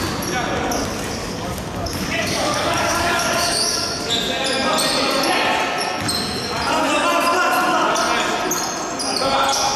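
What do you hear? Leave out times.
Basketball being dribbled and bounced on a gym floor during a game, with players' voices calling out across the large hall.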